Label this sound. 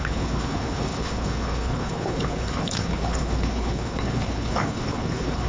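mouth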